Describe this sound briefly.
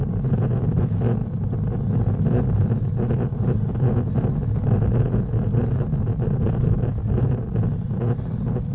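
Steady low road and wind noise picked up by a camera mounted on a bicycle riding a paved road, with no breaks or separate events.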